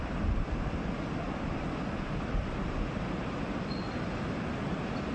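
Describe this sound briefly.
Rubber hose extrusion production lines running: a steady, even machine noise with a faint low hum.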